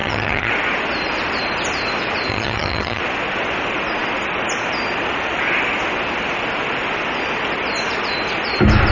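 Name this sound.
forest ambience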